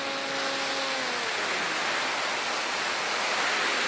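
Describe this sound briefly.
Electric motor and pusher propeller of an FX-61 flying wing whining in flight, heard from the onboard camera under a steady rush of wind over the microphone.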